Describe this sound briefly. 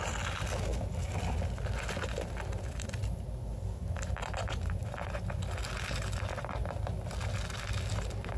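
Small pet rodent burrowing through wood-shaving and paper bedding: irregular bouts of crinkling and rustling, with quieter gaps between them.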